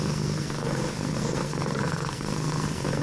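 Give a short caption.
A tuxedo cat purring, quiet and steady.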